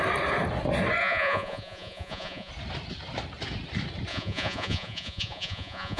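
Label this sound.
horse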